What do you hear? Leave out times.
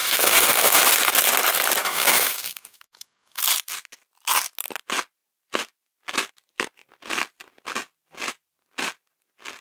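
Close-up sound of someone eating crunchy biscuits.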